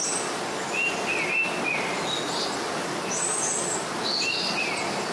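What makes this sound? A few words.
bird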